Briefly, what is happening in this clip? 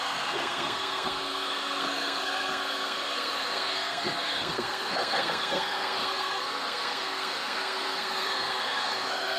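Ryobi One+ 18V cordless heat gun running, its fan blowing steadily.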